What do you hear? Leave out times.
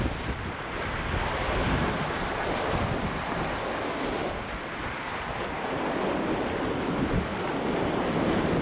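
River whitewater rushing and churning close around a kayak running high-water rapids: a continuous roar of water, swelling louder now and then as the boat passes through the waves.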